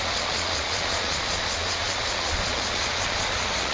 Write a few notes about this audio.
The sound of water, Cicadas sound, The weather is very hot